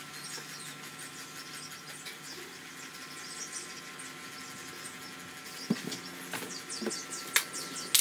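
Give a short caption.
Sharp metal clicks and taps of a hand tool working on a backpack power sprayer's pump fittings.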